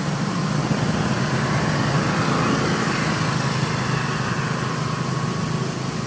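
Steady low hum of a motor vehicle engine, swelling a little about one and a half to three and a half seconds in and fading again.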